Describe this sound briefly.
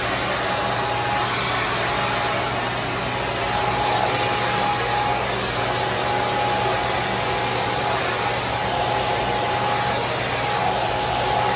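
Handheld hair dryer fitted with a diffuser, running steadily: an even rush of air with a thin, steady whine.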